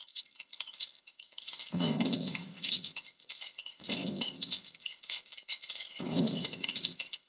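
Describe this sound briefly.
Wind chimes tinkling in a dense, irregular shimmer of high clinks.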